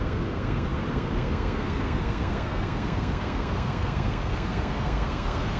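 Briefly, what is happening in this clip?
Steady rush of white water over the rocks of a mountain stream below a waterfall.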